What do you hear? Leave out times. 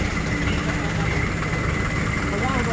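Truck engine idling with a steady low hum.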